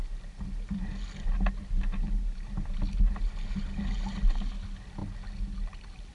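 Kayak paddle strokes dipping and splashing alongside a Jackson Kraken 13.5 fishing kayak under way, over a steady low rumble. Two sharp knocks, about three and four and a half seconds in, are the loudest sounds.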